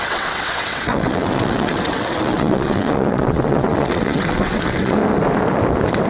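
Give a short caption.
Skis sliding and scraping over snow on a fast downhill run, with wind noise on the microphone.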